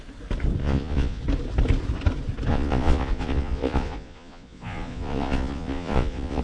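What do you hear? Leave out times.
Commencal Meta HT hardtail mountain bike ridden fast down rocky dirt singletrack: tyres rolling and crunching over dirt and rock, with constant clattering knocks from the chain and frame over the rough ground.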